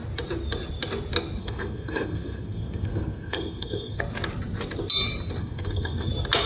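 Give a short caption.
Ratcheting box-end wrench clicking as it works a nut loose on an engine pulley bolt.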